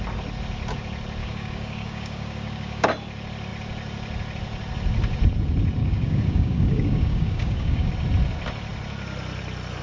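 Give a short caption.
Compact tractor's diesel engine idling steadily.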